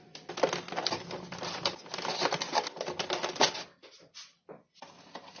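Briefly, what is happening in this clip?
Close-up handling sounds of a foam RC plane being assembled by hand: small clicks, taps and scratchy rustling of foam and plastic parts.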